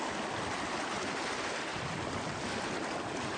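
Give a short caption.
Small sea waves breaking and washing up on a sandy shore and around rocks at the water's edge.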